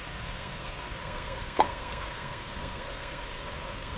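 A single short plop about two seconds in, over a steady high-pitched insect drone.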